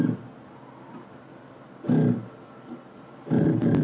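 Anet A6 3D printer's Z-axis stepper motors running in short jog moves: three brief, faint buzzes, near the start, about two seconds in and near the end. The left side of the Z axis is not working properly.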